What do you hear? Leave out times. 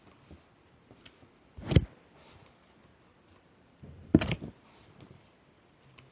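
Handling noise from a hand touching and moving the phone that is recording.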